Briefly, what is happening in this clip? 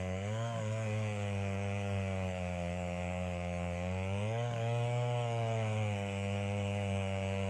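070 chainsaw, a large two-stroke saw with a long bar, cutting into a mahogany trunk under load.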